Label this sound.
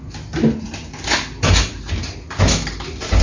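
handling noise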